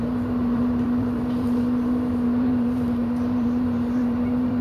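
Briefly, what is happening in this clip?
MTR A-train electric multiple unit running, heard from inside the car: steady rumble of wheels on track, with a traction-motor whine that falls slowly in pitch as the train slows.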